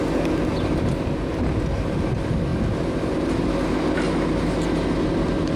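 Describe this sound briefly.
Canal tour boat's engine running at steady cruising speed, heard from on board as a constant low drone with steady tones.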